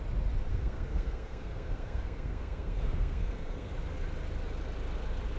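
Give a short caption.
Street traffic ambience.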